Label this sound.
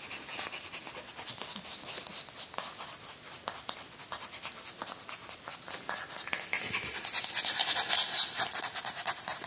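puppy scratching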